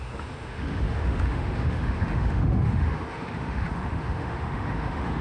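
Cars driving past slowly, their engines rumbling and tyres hissing. The sound swells to its loudest about two and a half seconds in, with wind noise on the microphone throughout.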